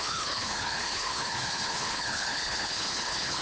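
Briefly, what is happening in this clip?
Geprc Cinelog cinewhoop FPV drone's brushless motors and propellers whining, the pitch wavering up and down with the throttle.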